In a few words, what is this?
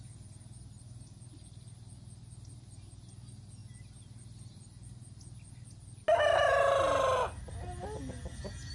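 chicken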